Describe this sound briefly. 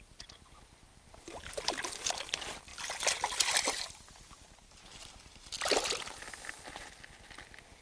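Hooked perch splashing in shallow water at the shore as it is played in and lifted out by hand, with water sloshing in two bursts. A few sharp clicks follow.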